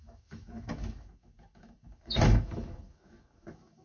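Roof emergency exit hatch of a bus being unlatched and pushed open: a few light clicks and knocks, then one loud clunk about two and a half seconds in.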